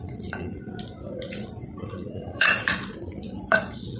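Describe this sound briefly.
Metal spoon stirring chicken pieces in a thick yogurt-and-spice marinade in a glass bowl, with sharp clinks of the spoon against the glass.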